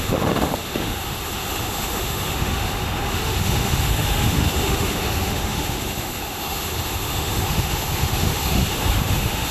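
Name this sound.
bicycle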